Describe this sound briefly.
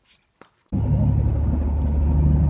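Inside the cabin of a 1989 Jeep Cherokee with the 4.0-litre straight-six, driving at steady speed: a steady low engine drone with road noise.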